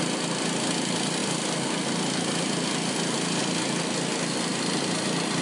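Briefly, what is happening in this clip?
Small gasoline engine of a sewer jetter running steadily with an even pulsing throb, under a constant rushing hiss as backed-up sewage pours from the opened cleanout pipe now that the clog has broken.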